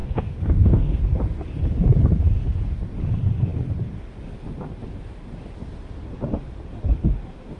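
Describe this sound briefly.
Strong gusty wind buffeting the camera microphone, with rumbling gusts that swell and ease several times over heavy surf breaking on the rocks below.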